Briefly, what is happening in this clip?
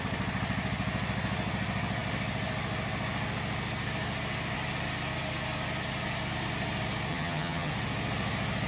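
A 42-inch band sawmill running steadily as its band blade saws lengthwise through a teak log. It makes a constant low machine drone with an even hiss of cutting over it.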